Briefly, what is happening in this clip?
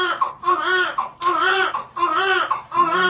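Newborn baby crying just after birth.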